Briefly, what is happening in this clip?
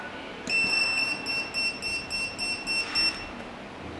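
Retekess T119 coaster pager's buzzer beeping rapidly in its buzzer alert mode, with the pager flashing: three runs of quick, evenly spaced high beeps separated by short pauses.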